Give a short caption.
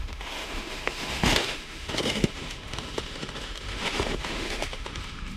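Dry leaf litter crunching and rustling.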